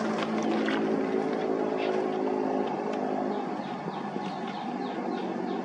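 Cinnamon bittern nestlings giving short, high, falling begging chirps, coming quicker in the second half, over a steady distant engine hum that fades out about halfway through.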